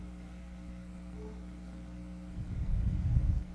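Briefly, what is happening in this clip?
Steady electrical mains hum, with two low muffled rumbles.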